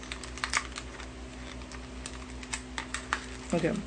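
Irregular light clicks and taps of small packaged items being handled, over a steady electrical hum.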